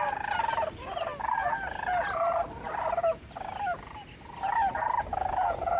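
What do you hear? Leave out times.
A flock of sandhill cranes calling in flight overhead.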